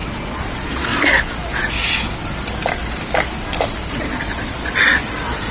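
Crickets chirping steadily, with scattered faint clicks and scrapes from a puppy gnawing and pawing at a wooden stick on a doormat, and one short louder scuffle or sniff near the end.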